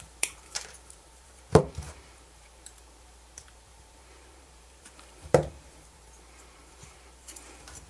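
Side cutters snipping thin copper wire at a plastic battery adapter, then handling of the tool and the part: a few light clicks and two louder knocks, the first about two seconds in and the second about five and a half seconds in.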